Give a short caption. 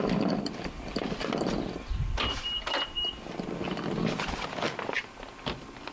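Car trunk being unlocked and opened.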